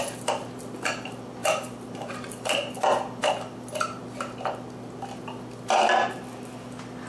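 Irregular clicks and knocks of a spatula against a small plastic food-processor bowl as dressing is scraped and poured out of it, about one or two a second. A louder clatter comes about six seconds in.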